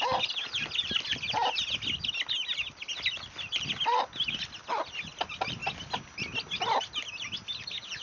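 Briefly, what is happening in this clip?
Chicks peeping constantly in quick high chirps while a mother hen gives a low cluck now and then, as they peck at bok choy and grain.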